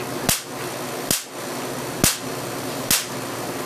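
Marx generator sparking across the discharge electrodes through salt-water mist: five sharp spark cracks, evenly spaced a little under a second apart. The slow firing rate is the sign of the generator being damp from the mist.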